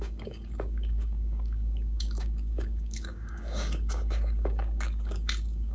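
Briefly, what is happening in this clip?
Close-miked chewing and biting of a mouthful of vegetable biryani: a steady run of wet mouth clicks and soft crunches, over a strong, steady low hum.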